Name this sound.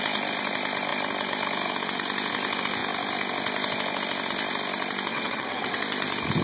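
chainsaw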